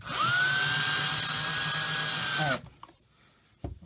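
A 19.2-volt cordless drill/driver drives an outlet's mounting screw into the electrical box, its motor whine spinning up, holding steady for about two and a half seconds, then winding down with a falling pitch as it stops. A few light taps follow near the end.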